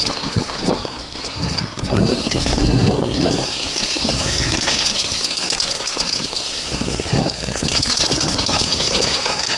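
Mountain bike ridden fast down a dirt forest trail, heard close up from the handlebars: tyres rolling over dirt with the bike rattling and clattering over bumps, and sharp knocks about five and a half and seven and a half seconds in.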